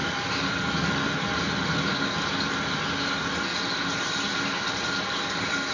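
Lathe drilling a hole with a large twist drill under flood coolant: steady splashing and spraying of coolant over the running machine, with a steady high whine from the spindle and cut.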